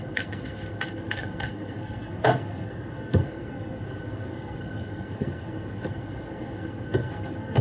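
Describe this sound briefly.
Tarot cards being shuffled and dealt onto a tabletop.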